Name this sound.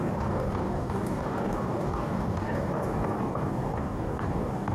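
clicking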